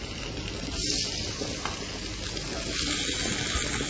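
Olive-oiled haddock steaks sizzling on a smoking-hot dry grill pan: a steady hiss that swells about a second in and again about three seconds in.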